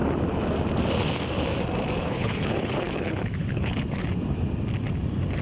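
Wind buffeting the microphone while travelling along in a moving vehicle: a steady rushing noise with a low rumble underneath.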